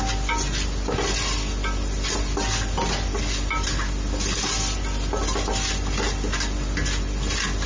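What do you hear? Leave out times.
Wooden spoon stirring whole spices and cumin frying in hot oil in an aluminium pressure cooker: irregular scrapes and knocks against the metal, a few ringing briefly, over a light sizzle.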